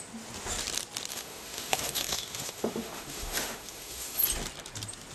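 Footsteps going down steep wooden stairs: irregular knocks and low thumps, with rustling and handling noise in between.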